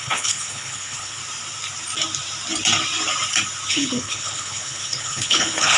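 Spice-coated peanuts deep-frying in hot oil in a kadhai on a high flame: a steady, faint sizzle, with a few light clicks scattered through it.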